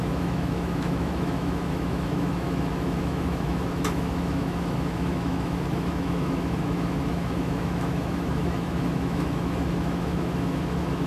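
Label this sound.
machine hum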